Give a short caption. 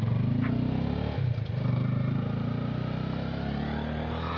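Small motorcycle engine ticking over with an even pulse.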